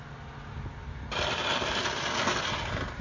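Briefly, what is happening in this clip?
Car engine running.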